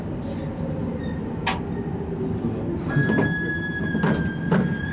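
Low, steady rumble of a subway train creeping slowly along a station platform. There is a sharp click about one and a half seconds in, and a steady high-pitched tone lasts about two seconds from around halfway.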